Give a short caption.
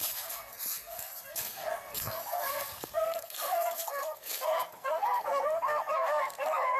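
Dog barking over and over in quick bursts.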